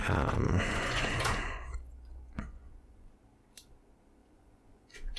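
Computer keyboard keystrokes: a short run of typing, then a few isolated key clicks with near quiet between them, and typing picks up again near the end.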